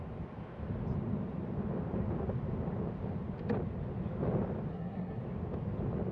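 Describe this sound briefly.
Outdoor field recording of wind on the microphone over a steady low rumble.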